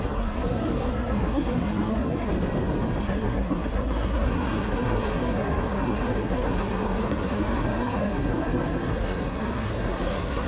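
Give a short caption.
Freight cars of a long freight train rolling past close by: a steady, loud rumble and rattle of steel wheels on the rails.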